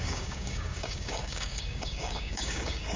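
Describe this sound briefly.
Shredded cabbage being swept by hand off a steel plate into a steel bowl and stirred there.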